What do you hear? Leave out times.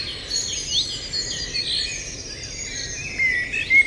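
Many birds chirping and calling at once, a dense chorus of short high calls that never lets up, over a faint steady background hiss.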